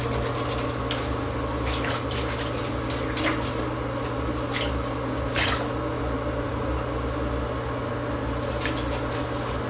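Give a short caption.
Soft splashing and sloshing of shallow bathtub water as guinea pigs move about, with a few sharper splashes.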